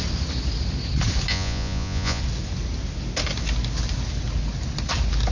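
Hoe blade chopping into loose soil while digging a hole: four separate dull strikes at uneven intervals, the loudest about half a second in.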